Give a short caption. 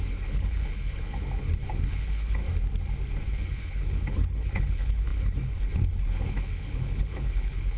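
Single outboard motor running steadily as the boat moves through the water, a low rumble mixed with the wash of the churning wake.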